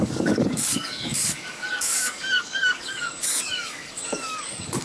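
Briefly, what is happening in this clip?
Several short hisses from an aerosol can of spray carpet adhesive.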